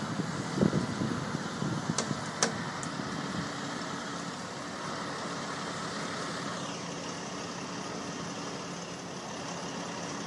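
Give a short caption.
Heavy tow truck's diesel engine idling steadily.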